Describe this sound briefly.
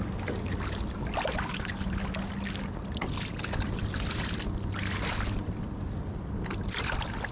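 Kayak paddling: the blades of a double-bladed paddle dipping into and pulling through the water in repeated strokes, each entry a short splash, over a steady low rush of water and wind.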